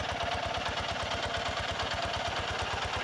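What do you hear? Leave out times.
Kubota RT140 walking tractor's single-cylinder diesel engine running steadily with a fast, even thudding, under load as its cage wheels work through a flooded rice paddy.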